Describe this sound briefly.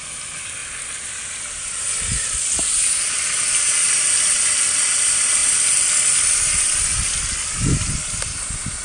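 Steady hiss and splatter of water spray from a small homemade floating pond aerator fountain, driven by a salvaged hair-dryer fan motor.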